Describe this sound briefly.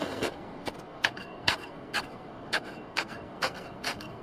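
Hatchet chopping into packed snow to cut a groove.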